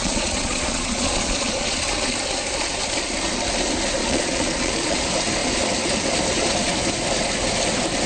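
Water gushing steadily out of a wide PVC outlet pipe and splashing into a concrete drain channel as a bottom-clean fish tank is drained from the bottom.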